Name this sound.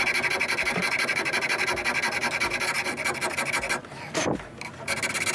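wood rasp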